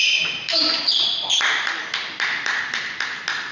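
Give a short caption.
Table tennis rallies: the ball clicking off the bats and pinging off the tabletop in quick succession.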